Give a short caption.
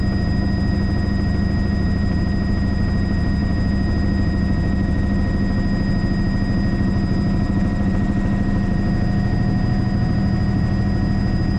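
Helicopter in flight, its rotor and engine running steadily and loudly, with steady high-pitched whines over the low drone.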